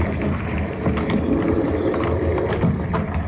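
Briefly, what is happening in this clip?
OO gauge model train running along the track.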